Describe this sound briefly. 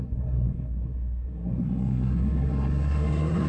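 Truck engine at full throttle, heard from inside the cab, pulling hard through the gears. The revs climb in long rising sweeps.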